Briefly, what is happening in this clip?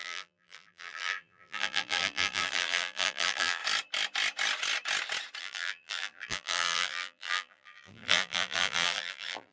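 Hand ratchet wrench clicking in quick runs as bolts under the car are worked loose, in bursts separated by short pauses.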